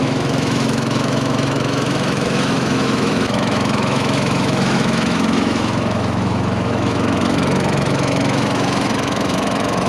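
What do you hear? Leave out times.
Craftsman 4.5 HP yard vacuum's four-stroke engine running steadily at working speed while the vacuum is pushed over leaves, its pitch shifting slightly. The engine keeps running now that gunk holding the carburetor float down has been cleaned out.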